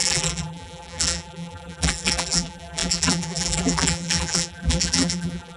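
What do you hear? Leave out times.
K'nex ball machine running: plastic parts and balls clicking and rattling in quick clusters, with short pauses between bursts.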